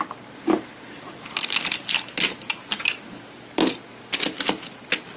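Pens and wooden pencils clicking and clattering against one another as a hand picks through a loose pile. A scatter of light knocks, with two sharper ones about two and three and a half seconds in.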